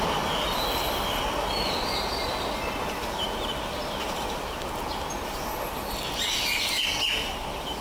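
Steady outdoor background noise with small birds chirping now and then, a brief flurry of chirps about six and a half seconds in.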